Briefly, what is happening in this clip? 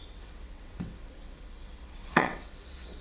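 Kitchen knife slicing button mushrooms on a wooden cutting board: sharp knocks as the blade goes through and hits the board.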